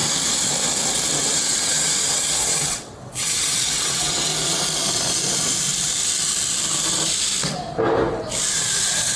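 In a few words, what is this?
servo motor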